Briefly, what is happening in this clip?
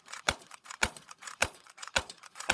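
Uberti 1873 Winchester replica lever-action rifle fired rapidly with .38 Special rounds.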